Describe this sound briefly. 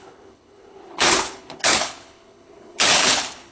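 Electromechanical horse-race pinball machine's relays and stepper units clattering.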